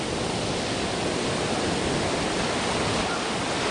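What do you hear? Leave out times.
Big ocean surf breaking and foaming in the shallows: a loud, continuous rushing hiss that swells and eases slowly as the waves come through.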